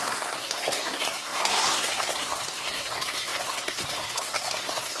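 Thick chicken curry gravy simmering in a kadai and being stirred with a metal ladle. It makes a steady wet bubbling with many small pops, a little louder about two seconds in.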